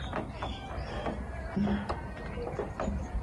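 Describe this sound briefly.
Birds chirping and calling over a low rumble, with scattered clicks.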